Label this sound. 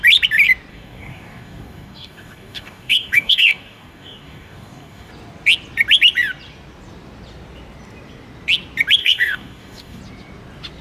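bulbul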